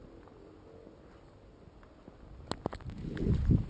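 Handling noise on a handheld camera: a few sharp clicks and knocks, then a louder low rumble with heavy thumps that cuts off suddenly at the end.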